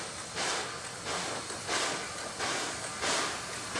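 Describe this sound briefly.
4-8-0 steam locomotive T251 working light engine.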